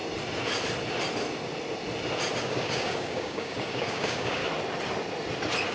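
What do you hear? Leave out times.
Freight train of container flatcars rolling past: a steady rumble of wheels on rail with a repeated clickety-clack of wheel sets over rail joints.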